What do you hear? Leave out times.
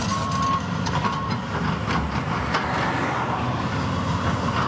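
John Deere 330C LC hydraulic excavator's diesel engine running steadily under load while it digs dirt with its bucket, with occasional knocks.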